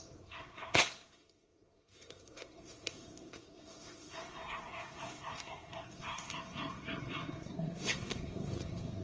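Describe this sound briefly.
Brush being cleared with a machete.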